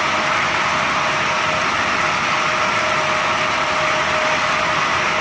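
HO scale model freight cars rolling past on the track, their wheels making a steady, even whir on the rails.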